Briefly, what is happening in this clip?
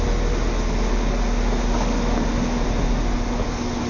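Steady mechanical hum of a train standing at a station platform, its idling equipment giving a low drone over a wide rushing noise.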